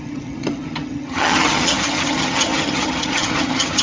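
Dry elbow macaroni pouring out of a cardboard box into a pot of boiling water: a dense rattling rush with many scattered clicks, starting about one and a half seconds in.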